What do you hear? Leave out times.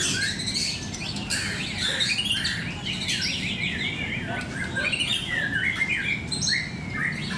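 Several caged white-rumped shamas (murai batu) singing against one another at once: dense, overlapping whistles, fast trills and harsh chattering calls, over a steady low hum.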